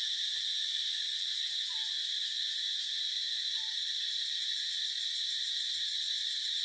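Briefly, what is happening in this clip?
Steady, high-pitched insect chorus, like cicadas, droning without a break.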